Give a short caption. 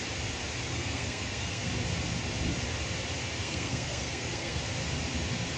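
Jet airliner engines at an airport: a steady low rumble.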